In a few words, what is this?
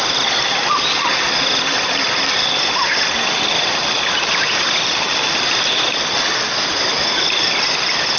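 insect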